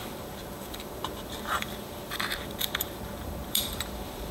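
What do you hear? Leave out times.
Soft handling sounds of thin cooked crepe flaps being folded by hand over a sponge cake in a metal muffin tin: light rustles with a few sharp clicks.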